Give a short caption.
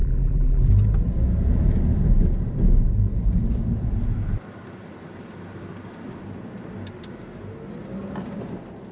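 A 1988 Jeep Comanche's 4.0 L inline-six engine running on a test drive, heard from inside the cab, its note rising and falling with speed. The engine is now fed by a newly fitted Bosch 69302 fuel pump.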